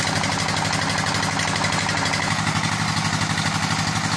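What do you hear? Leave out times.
Stationary 25 HP diesel engine running steadily, driving a belt-driven tubewell water pump, with water gushing from the outlet pipe into the tank.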